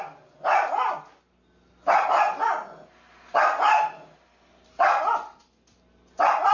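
Small dog barking repeatedly, five short barks about a second and a half apart. It is excited and impatient to play with a balloon being blown up.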